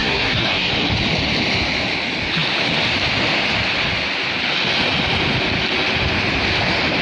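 Wind buffeting the microphone in uneven gusts over a steady wash of sea surf.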